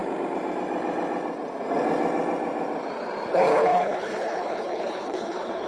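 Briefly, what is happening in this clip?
Radio-controlled construction vehicles running: a steady mechanical whine from their motors that rises and falls in pitch.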